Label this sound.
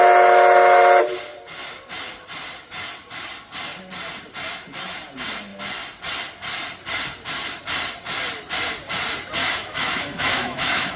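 steam locomotive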